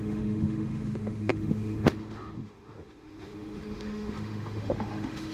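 Motorboat engine running with a steady hum that nearly drops away for about a second midway, with a few sharp knocks, the loudest about two seconds in.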